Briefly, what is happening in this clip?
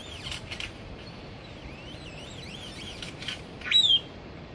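Great-tailed grackle calling: a run of quick whistles that rise and fall, broken by a few sharp clacks.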